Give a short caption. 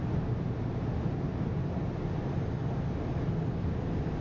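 Steady road and tyre noise with wind rush inside the cabin of a Tesla Model Y cruising at highway speed. It is an even low rumble with no engine note.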